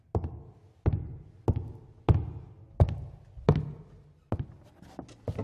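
A slow series of about ten sharp knocks, roughly one every two-thirds of a second, each ringing out briefly before the next; faint steady tones come in near the end.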